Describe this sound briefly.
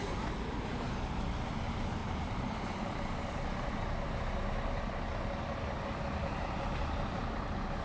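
A vehicle engine running steadily and growing gradually louder.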